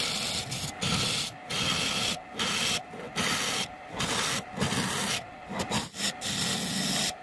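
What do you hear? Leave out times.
Turning tool cutting the inside of an acacia-wood vase on a spinning wood lathe.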